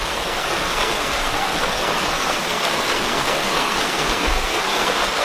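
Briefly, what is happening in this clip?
Shallow muddy floodwater running steadily over gravel and debris.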